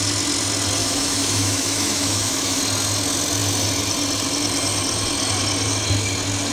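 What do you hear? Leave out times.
Radio-controlled scale turntable-ladder fire engine: a steady engine-like hum with a small motor whirring as its ladder lowers and swings, over the broad noise of a busy exhibition hall.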